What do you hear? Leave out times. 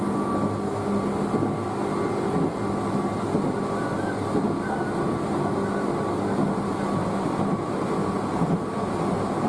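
Running noise inside a moving Tobu Skytree Line electric commuter train: a steady rumble of wheels on the rails with a constant low hum.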